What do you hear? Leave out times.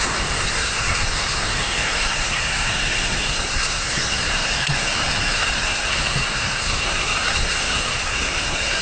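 Steady rushing noise of a pond spray fountain.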